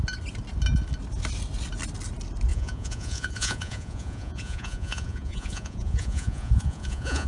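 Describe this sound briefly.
Hands fastening straps and plastic buckles around a metal fuel bottle on a motorcycle frame: scattered clicks, scrapes and small clinks, with a few sharper snaps.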